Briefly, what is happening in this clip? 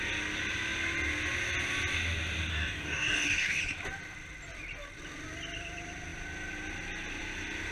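Go-kart motor running hard around the track.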